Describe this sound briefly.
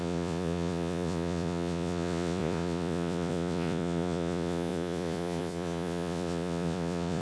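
Steady hum of a running aquarium pump with a light patter of water.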